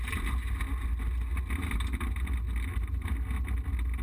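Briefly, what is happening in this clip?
Rally car engine running hard at speed, revs rising and falling, heard from inside the cabin with a heavy low rumble of road and tyre noise.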